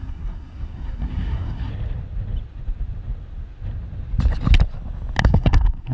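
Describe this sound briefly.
Wind buffeting a chest-mounted action camera's microphone, a steady low rumble.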